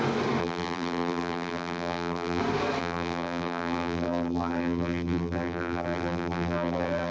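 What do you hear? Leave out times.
A field of dirt modified race cars' V8 engines running at racing speed, a loud continuous pack sound whose pitch sweeps up and down as cars come past.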